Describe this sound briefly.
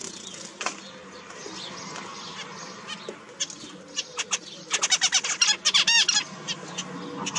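Zebra finches calling.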